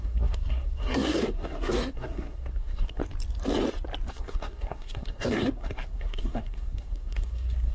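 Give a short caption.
Close-miked eating: chewing and biting through mouthfuls of braised eggplant, green peppers and noodles, with a wooden spoon scraping and knocking against a glass bowl. About a dozen sharp, loud mouth and spoon sounds come at irregular intervals over a steady low hum.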